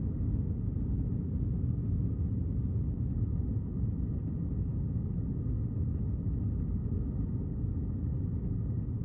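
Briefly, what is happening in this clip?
Cabin noise of an Airbus A319-114 on its landing roll.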